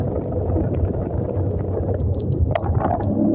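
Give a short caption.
Motorcycle engines running steadily as the bikes ride through rainwater on a wet road, with tyre spray and wind on the microphone.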